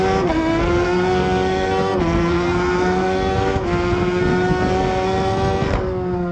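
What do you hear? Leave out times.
Suter MMX 500 two-stroke V4 race engine heard from on board, climbing in pitch under full throttle and dropping sharply at each quick upshift.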